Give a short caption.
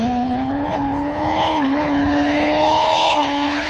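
Rally car engine at high revs, its pitch stepping up and down through several gear changes.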